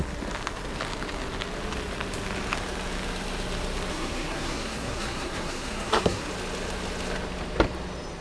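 Car engine running at low speed while the tyres crackle over a dirt and gravel track, with small clicks throughout and two sharp knocks past the middle. The engine hum drops away near the end as the car stops.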